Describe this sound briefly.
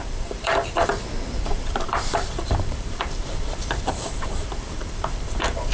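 Plastic side cover of a Makita DUC356 cordless chainsaw being pressed on by hand: scattered light plastic clicks and taps.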